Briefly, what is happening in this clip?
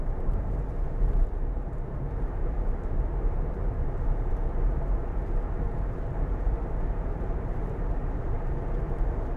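Steady road noise of tyres and wind heard inside the cabin of an electric Tesla Model Y cruising at freeway speed.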